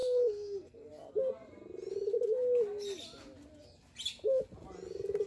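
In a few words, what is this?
dove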